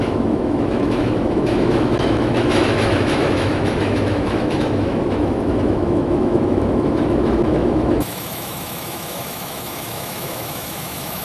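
Steady rumbling noise of storm wind and heavy sea aboard a container ship as waves break over the bow. Near the end it cuts off suddenly to a quieter steady hiss.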